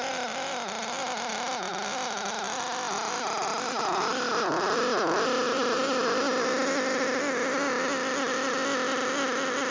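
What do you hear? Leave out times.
Novarossi Kangaroo seven-port 1/8-scale glow-fuel engine running steadily on the stand during its break-in, a loud, high buzz.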